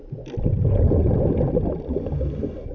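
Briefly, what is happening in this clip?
A swimmer's breathing heard underwater through the camera housing.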